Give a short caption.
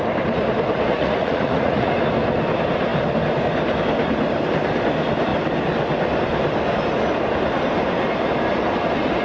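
A train's railroad cars rolling past steadily on the track, a continuous, even noise with no letup.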